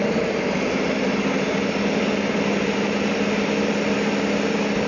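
Countertop blender switched on and running at a steady speed, churning frozen berries, banana and coconut milk into a smoothie.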